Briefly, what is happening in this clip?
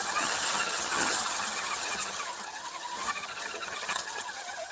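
Electric motor and geared drivetrain of a Redcat Gen7 RC crawler whining, the pitch rising and falling with the throttle as the truck crawls downhill.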